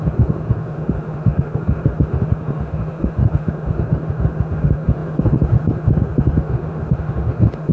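Hands massaging a dog's neck and shoulders: a quick, irregular run of soft low thumps and rubs, a little busier about halfway through.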